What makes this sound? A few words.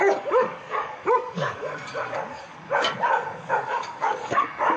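dog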